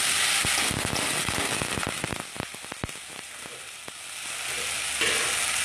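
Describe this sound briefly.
Freshly washed, still-wet moong dal hitting hot oil in a kadai.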